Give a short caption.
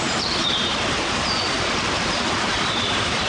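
Countryside ambience.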